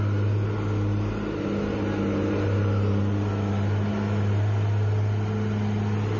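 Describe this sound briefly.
Diesel engine of a Hyster reach stacker running at a steady, even pitch as the machine drives up close.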